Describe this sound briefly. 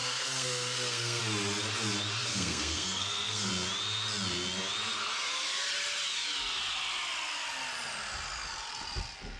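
Die grinder cutting burnt fiberglass, its motor pitch dipping and wavering as the wheel bites under load.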